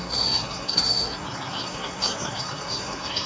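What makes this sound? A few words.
crickets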